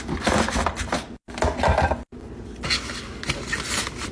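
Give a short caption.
Handling noise from packing an insulated lunch bag: sharp plastic knocks and clicks as a plastic bento box is closed, with fabric and packaging rustle as a drink bottle is tucked into the bag's mesh pocket.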